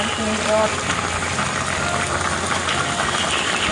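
A pan of Thai spicy pork lung curry boiling, with a steady bubbling that runs on over a low hum.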